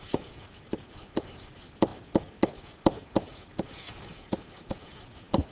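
A pen-type stylus writing on a hard writing surface: faint, irregular ticks of the pen tip, about a dozen, as a word is handwritten.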